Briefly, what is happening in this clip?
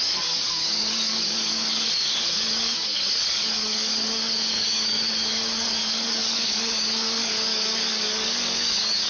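Small 85cc two-stroke dirt bike engines revving hard in deep mud.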